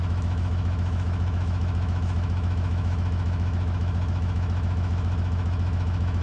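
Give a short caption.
A logging skidder's diesel engine idling steadily, a constant low hum.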